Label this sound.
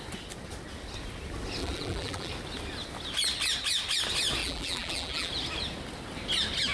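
birds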